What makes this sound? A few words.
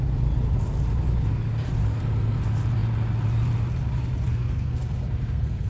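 dump truck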